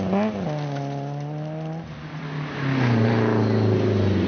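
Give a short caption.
Rally car engines driven hard on gravel, one car after another, revving up and dropping back again and again as they change gear and pass by.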